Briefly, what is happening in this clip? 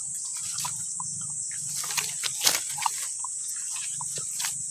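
Steady high-pitched drone of insects, crickets or cicadas. Over it come scattered rustles and sharp knocks of a landed fish thrashing in the grass.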